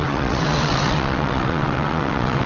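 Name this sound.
traffic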